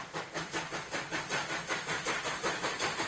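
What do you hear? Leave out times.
PKP Class Ol49 two-cylinder steam locomotive working hard and picking up speed.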